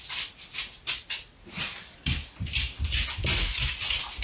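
Small dogs' claws clicking and pattering irregularly on a hardwood floor, with soft thumps, getting louder about two seconds in.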